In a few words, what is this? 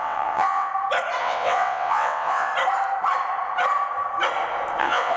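dog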